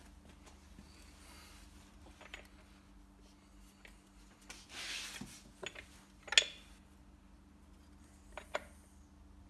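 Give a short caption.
Scooter gearbox cover being worked by hand onto the transmission housing and into the gear teeth: irregular metal clicks and knocks as it is pushed and shifted into place, with a faint steady hum underneath.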